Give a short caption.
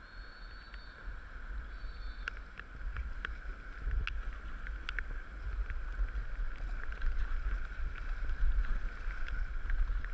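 Flood-swollen whitewater creek rushing steadily around a kayak, with scattered sharp knocks and splashes from the paddle strokes throughout.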